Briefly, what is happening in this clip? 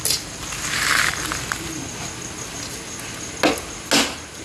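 Bamboo being chopped with a dao (machete).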